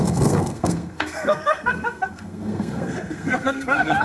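Young men laughing and exclaiming, starting with a loud outburst, with a sharp click about a second in.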